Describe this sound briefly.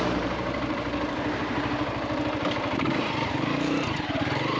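Zontes G155's single-cylinder four-stroke engine idling steadily.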